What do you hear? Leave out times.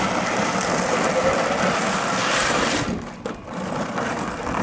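Power Wheels toy jeep driving on asphalt, its hard plastic wheels making a steady rough grinding rumble on the road surface. The noise drops out briefly a few times.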